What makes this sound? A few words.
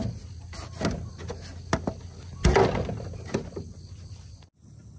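bamboo poles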